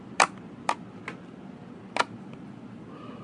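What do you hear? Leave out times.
Glossy slime pressed and folded by fingers, making a string of sharp, irregular pops as trapped air bursts from it, about nine in all.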